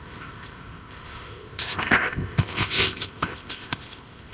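Handling noise: a cluster of rustles and light knocks lasting about a second and a half, starting about two seconds in, then a few scattered clicks.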